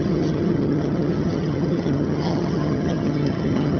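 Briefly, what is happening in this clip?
Steady low mechanical drone from the docked cargo ship and port machinery across the harbour, under a constant rushing noise.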